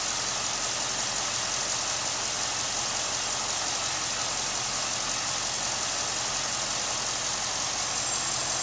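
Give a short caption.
Supercharged LS2 V8 fitted with a Magnacharger supercharger, idling steadily and smoothly.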